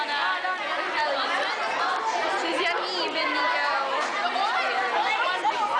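Many children's voices talking over one another: loud lunchroom chatter.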